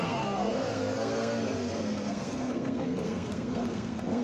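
Ducati sport bike engine revving under a stunt rider, its pitch dropping at first, then rising and falling again and again, with a quick even up-and-down wobble near the end.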